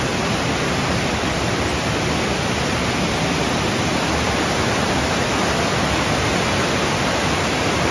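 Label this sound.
waterfall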